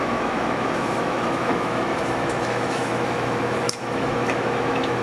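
Steady hiss with a faint low hum, broken by a short sharp click about four seconds in.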